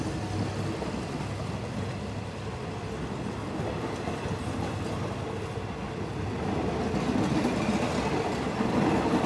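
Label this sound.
train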